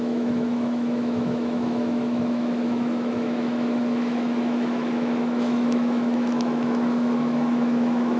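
Motorized roll-down porch screen's motor running with a steady low hum as the shade lowers, starting abruptly. A brief hiss comes near the end.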